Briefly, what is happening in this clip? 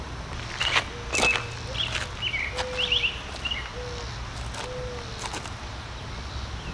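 Birds chirping outdoors.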